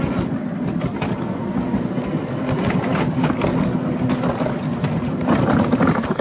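Ride-on miniature railway train running along the track: a steady rumbling clatter of wheels on rail with a constant hum. It ends in a sharp knock right at the end as the end-of-train device derails.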